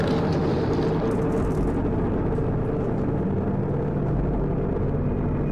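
A loud, steady, low droning rumble with held deep tones, a dark ambient drone, opened by a sharp click.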